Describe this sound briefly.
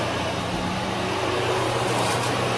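Kenmore upright vacuum cleaner running steadily while it is pushed over carpet. Scattered crackles and ticks come from grit and debris being sucked up.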